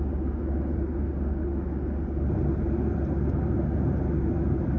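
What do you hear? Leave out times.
Steady cabin noise of a Boeing 737-900 in flight, heard at a window seat: the rush of air and the low drone of its CFM56-7B engines.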